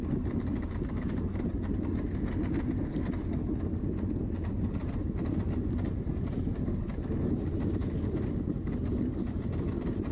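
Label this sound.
ATV engine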